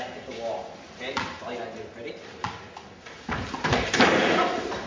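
Indistinct voices in a large, echoing hall, with a few sharp knocks and then a loud burst of noise about three seconds in.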